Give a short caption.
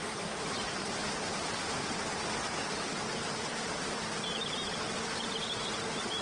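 Steady rush of a cascading waterfall.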